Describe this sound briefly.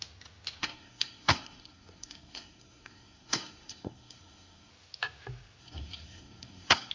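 Irregular sharp pops and crackles of food cooking on a stovetop, with tilapia frying in hot oil, over a low hum.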